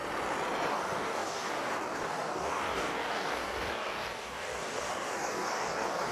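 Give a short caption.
Handheld gas torch hissing steadily as its flame is swept over wet epoxy resin to pop air bubbles.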